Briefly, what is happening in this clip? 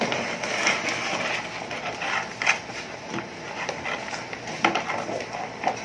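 German Shepherd puppies eating together from plastic bowls.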